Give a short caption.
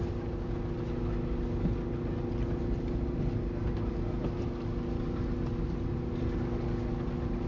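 A motor engine running steadily at an unchanging speed, a constant low hum.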